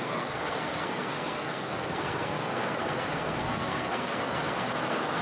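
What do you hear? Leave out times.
Waves washing on the shore as a steady rushing that swells slightly.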